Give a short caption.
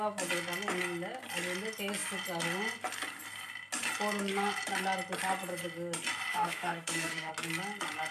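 Wooden spatula stirring and scraping raw peanuts around a non-stick frying pan, with the nuts clicking and rattling against the pan as they dry-roast. A person's voice is heard in stretches underneath.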